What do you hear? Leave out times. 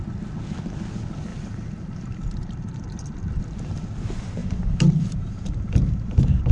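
Wind buffeting the microphone in a steady low rumble.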